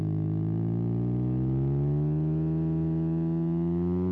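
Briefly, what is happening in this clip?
Can-Am Ryker 900's three-cylinder engine running through a Silber turbo exhaust with the baffle removed, heard from on the moving trike. Loud.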